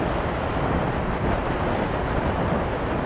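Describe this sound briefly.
Honda CB500F motorcycle riding at steady road speed: wind rushing over the microphone, with the engine running underneath.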